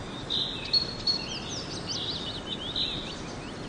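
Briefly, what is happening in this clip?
Small birds chirping on and off.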